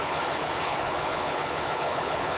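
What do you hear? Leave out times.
Eight-wheel-drive trial truck's diesel engine running steadily under load as the truck crawls through a steep dip.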